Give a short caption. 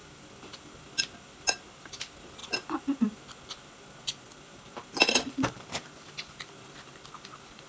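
Close-up eating sounds: scattered sharp clicks and mouth smacks of chewing and handling toast, with a few louder clusters.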